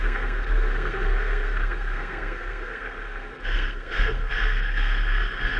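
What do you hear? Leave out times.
Surf rushing and splashing around a sea kayak's hull, heard close up from a camera on its deck.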